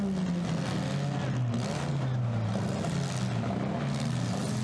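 Engines of small demolition-derby cars running and revving, their pitch slowly rising and falling.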